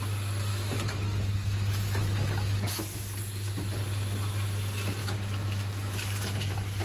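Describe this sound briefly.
Automatic screw-assembly machine for plastic corner connectors (model YX-CS35) running.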